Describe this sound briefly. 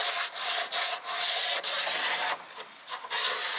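Abrasive rubbing and scraping on wood in uneven stretches of strokes, with pauses between them and a few sharp knocks.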